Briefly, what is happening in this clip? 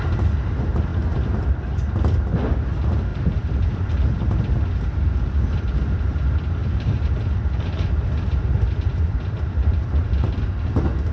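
Running noise inside a JR Tokai 211 series electric multiple unit travelling at speed: a steady low rumble with scattered sharp clicks from the wheels on the track.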